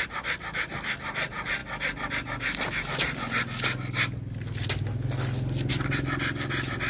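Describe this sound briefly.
Rottweilers panting hard with their mouths open, a quick, even rhythm of breaths.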